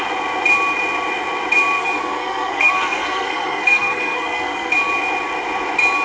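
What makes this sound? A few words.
train bell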